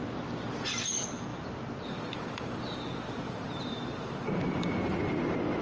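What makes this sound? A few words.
ambience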